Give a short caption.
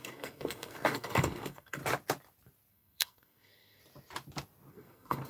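Paper and card being handled and moved about on a craft mat.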